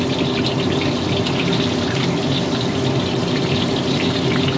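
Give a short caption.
Coated chicken pieces deep-frying in a wok of hot oil, a steady crackling sizzle.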